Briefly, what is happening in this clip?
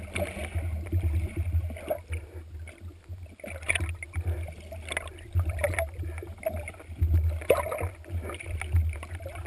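Underwater noise picked up by a camera mounted on a wooden speargun: a continuous low rumble of water moving against the housing.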